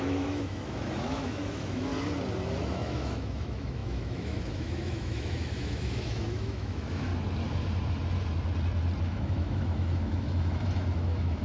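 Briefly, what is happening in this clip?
A pack of dirt-track race cars running together, their engines droning steadily as the field circles close by.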